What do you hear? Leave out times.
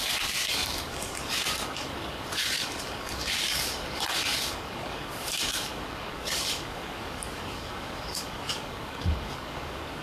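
Footsteps crunching on dry leaf litter and brushing through ferns, growing fainter and sparser as the walker moves away.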